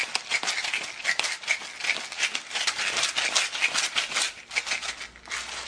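Hand pepper grinder being twisted, grinding black peppercorns in a quick run of dry, crackling rasps that stop near the end.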